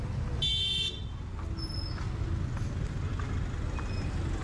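Steady rumble of street traffic, with one short, high horn toot lasting about half a second just under a second in.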